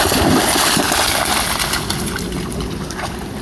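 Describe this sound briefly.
A dog splashing and wading through shallow river water.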